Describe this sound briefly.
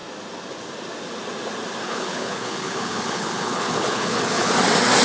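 Four-wheel-drive SUV ploughing through deep mud with its engine running, its tyres churning up splashing mud and water.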